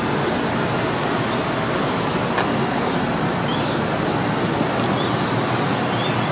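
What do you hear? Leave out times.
Steady outdoor background noise, an even hiss and rumble.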